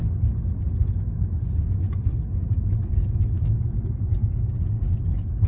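Steady low rumble of a car's engine and tyres while driving, heard from inside the cabin.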